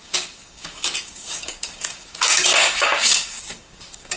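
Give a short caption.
Satin ribbon being pulled off its roll and handled over cardboard: light rustles and clicks.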